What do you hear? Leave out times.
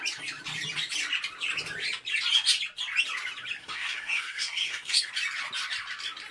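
Budgerigars chattering and chirping: a continuous stream of overlapping calls.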